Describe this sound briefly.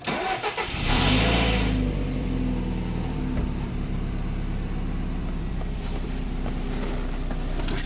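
Subaru Impreza WRX STI hatchback's turbocharged boxer four being started: a few clicks.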